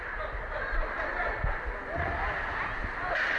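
Arena sound of a youth ice hockey game in play: a steady rink background with faint distant voices, and a couple of sharp clacks and knocks from sticks, puck and boards, one shortly after the start and one about one and a half seconds in.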